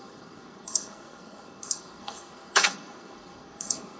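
About five sharp computer clicks, roughly a second apart, over quiet room tone; the loudest, a close double click, comes near three seconds in.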